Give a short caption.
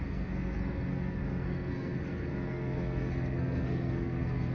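Car engine idling, heard from inside the cabin: a steady low hum.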